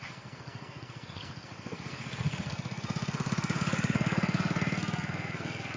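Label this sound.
engine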